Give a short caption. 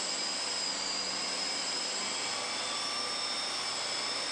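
Cockpit noise of a Bristell light aircraft on final approach: the piston engine and propeller running steadily, mixed with airflow over the cabin.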